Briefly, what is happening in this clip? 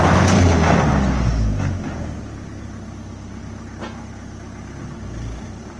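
Opel Corsa hatchback's engine revving loudly as the car pulls away over a gravel driveway.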